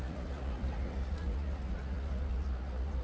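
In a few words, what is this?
traffic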